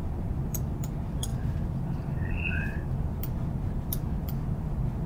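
About six faint, sparse clicks of a computer mouse over a steady low hum of room noise.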